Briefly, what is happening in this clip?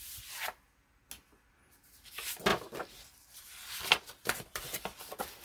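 Sheets of paper being handled, slid and shuffled over a cutting mat, with a clear acrylic ruler moved and set down among them.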